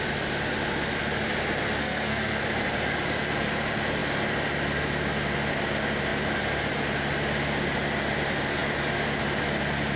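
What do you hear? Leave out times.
Cessna 152's four-cylinder Lycoming engine and propeller droning steadily in cruise flight, heard from inside the cabin over a constant rush of air noise.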